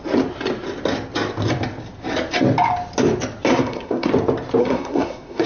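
Aluminum angle bracket, carrying a DC converter and relay, being worked into a golf cart's battery compartment: irregular rubbing and scraping with a few light knocks of metal against the cart body and batteries.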